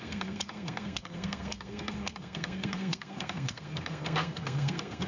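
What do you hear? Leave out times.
Homemade replica of Henry Ford's single-cylinder kitchen sink engine, fired by a Model T ignition coil, running with a rapid string of sharp pops.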